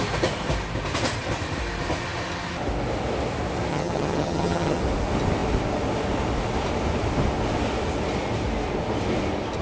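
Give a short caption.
Express passenger train running at speed, its wheels clattering over the rails, heard loud and close at an open coach door.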